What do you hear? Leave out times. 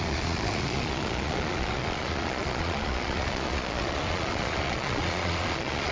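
Water pouring over a concrete weir and churning in the pool and channel below: a steady rushing roar, the weir running high with runoff from a recent rainstorm.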